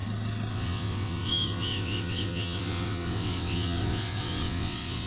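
Ford Ranger pickup's engine idling steadily, with a bird calling a quick series of short chirps in the middle.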